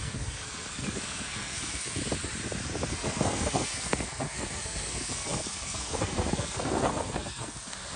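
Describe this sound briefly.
Wind and heavy rain rushing over the microphone of a phone on a moving bicycle: a steady hiss.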